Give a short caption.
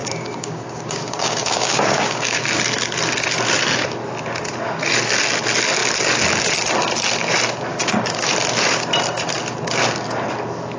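Clear plastic packaging bag crinkling and rustling as it is handled and opened.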